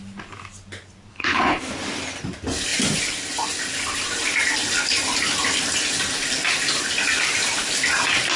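Water running, as from a tap, starting about one and a half seconds in and going on steadily, with a sharp knock near the end.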